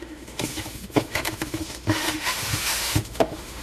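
A satin ribbon being slid off a rigid cardboard gift box as the box is handled: a rustling, sliding hiss in the middle, among several sharp taps and clicks of fingers and box.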